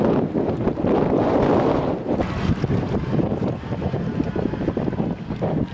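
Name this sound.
wind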